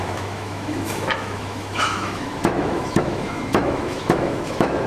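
Cleaver chopping crispy-skinned roast pork on a wooden chopping block: about six sharp chops, evenly spaced at roughly two a second, in the second half.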